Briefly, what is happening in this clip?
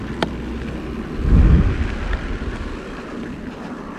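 Wind buffeting the camera microphone over the rumble of mountain bike tyres rolling over a dirt trail.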